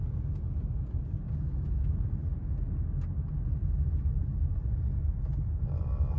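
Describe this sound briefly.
Steady low rumble of a car's road and engine noise heard inside the cabin, with tyres running on wet pavement.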